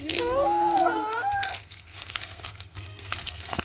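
A baby's drawn-out vocal sound lasting about a second and a half, its pitch wavering up and down, followed by faint rustling and small clicks.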